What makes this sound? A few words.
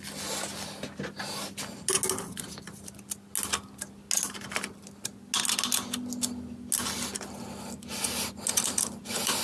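hex key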